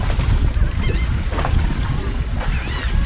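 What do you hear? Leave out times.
Wind buffeting the microphone on an open boat.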